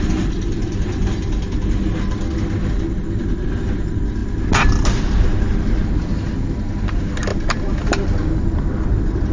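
A single sharp shot from a regulated bullpup PCP air rifle (Jaeger) a little under four and a half seconds in, over a steady low rumble. A few light metallic clicks follow near the end as the action is cycled for the next shot.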